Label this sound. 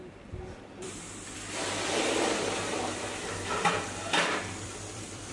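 pressure cooker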